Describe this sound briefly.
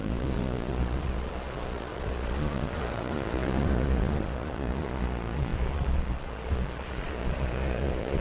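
Ocean surf washing onto a beach in a steady rush, with wind blowing across the microphone.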